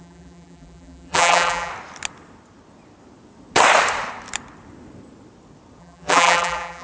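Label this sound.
revolver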